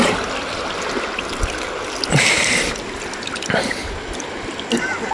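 River water running steadily, with a few light knocks and a brief rush of noise about two seconds in.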